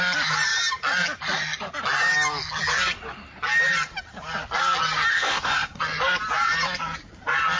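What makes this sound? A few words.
goose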